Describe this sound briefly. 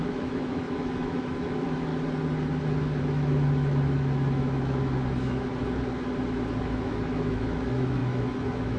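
A steady mechanical hum with low tones shifting underneath, and a few light clicks as salmon on the smoker racks is brushed with maple syrup.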